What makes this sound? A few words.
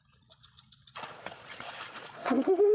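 person groaning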